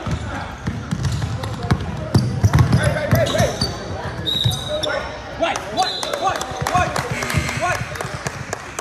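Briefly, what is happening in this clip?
A basketball bouncing on a hardwood gym floor during play, with voices calling out and echoing in the hall.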